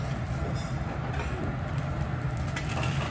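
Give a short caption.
Rice sizzling on a hot teppanyaki steel griddle while a metal spatula scrapes and taps against the plate, giving short sharp clicks scattered throughout over a steady low hum.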